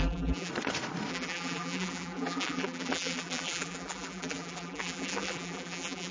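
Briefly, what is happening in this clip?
Plastic protective film for a MacBook's bottom case crinkling and crackling as it is handled, peeled and laid onto the laptop.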